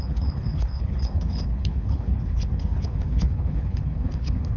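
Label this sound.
scissors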